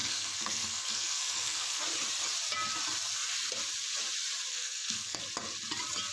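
Shredded boiled chicken frying in ghee and masala in a metal pot, sizzling steadily while a steel ladle stirs it, with scraping and knocking of the ladle against the pot. A brief metallic ring sounds about three seconds in and again near the end.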